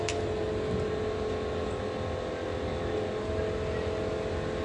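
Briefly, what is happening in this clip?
Steady low hum of a running engine, even in level and pitch throughout.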